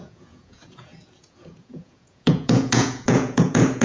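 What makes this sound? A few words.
hammer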